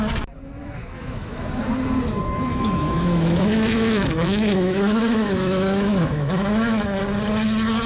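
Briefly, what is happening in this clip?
World Rally Championship cars' turbocharged four-cylinder engines at high revs, pitch rising and dropping repeatedly with gear changes and throttle lifts as the cars race past one after another.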